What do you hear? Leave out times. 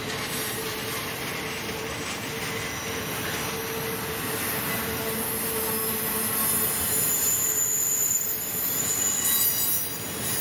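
Norfolk Southern intermodal freight train's cars rolling through a sharp curve, a steady low rumble with wheel flanges squealing against the rails. The squeal is a shifting set of high-pitched whines that come and go, alongside a steady lower tone.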